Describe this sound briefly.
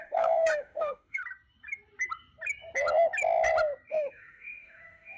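Birds chirping rapidly.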